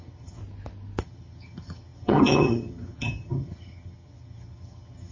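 Glass tumblers of coloured water being handled and shaken on a tabletop, giving a few sharp clicks and knocks of glass on the table. A short burst of voice about halfway through is the loudest sound, over a low steady hum.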